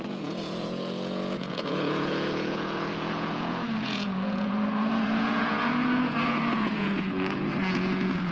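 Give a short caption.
Rally car engine revving hard, its pitch rising and falling again and again with sharp drops at gear changes and lift-offs.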